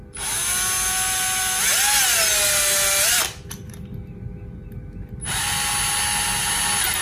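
Bosch GSB 120-LI 12-volt cordless drill motor running twice, spinning its keyless chuck to tighten it on a drill bit. In the first run, about halfway through, the motor pitch drops and it gets louder as the chuck closes and loads up. A second run of about two seconds follows near the end.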